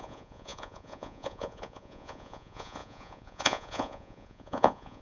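Plastic lure packaging being opened by hand: a run of irregular clicks and crackles as the clear plastic tray slides and flexes out of its sleeve, loudest about three and a half seconds in and again near the end.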